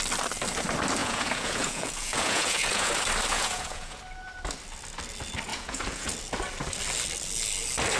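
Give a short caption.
Knolly Delirium mountain bike riding down a dirt forest trail: knobby tyres crunching and rattling over dirt, roots and debris. The sound changes abruptly several times.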